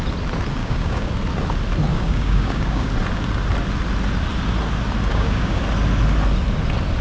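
Wind rumbling on the camera microphone over a steady outdoor hiss.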